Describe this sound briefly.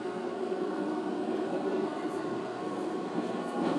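Nishitetsu 313-series electric railcar running, heard inside the car above its motor bogie: a steady Cardan-drive motor and gear whine over the rumble of the wheels.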